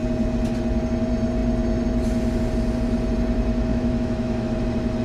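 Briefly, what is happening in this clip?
MAN Lion's City G CNG articulated bus heard from inside the cabin: the engine and Voith automatic gearbox running with a steady hum and whine that hold an even pitch.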